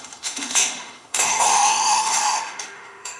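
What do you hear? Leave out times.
African grey parrot clambering over a wooden play perch: scattered sharp clicks of beak and claws on the wood.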